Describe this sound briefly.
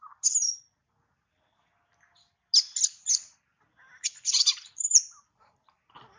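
Baby long-tailed macaque crying: clusters of short, shrill, high-pitched squeals with brief pauses between bouts.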